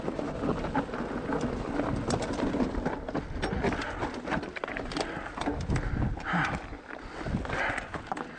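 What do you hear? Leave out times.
Enduro mountain bike riding over a rocky trail: a steady clatter and rattle of the bike and tyres over loose rocks, with frequent knocks and a rumbling noise underneath.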